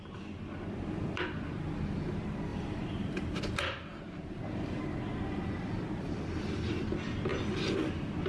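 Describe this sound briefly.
Small kitchen knife cutting peach slices and knocking down onto a cutting board.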